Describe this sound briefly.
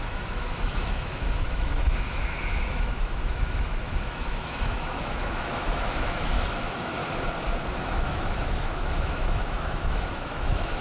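Airliner engines running loud and steady: a broad rushing noise with a faint high whine held throughout.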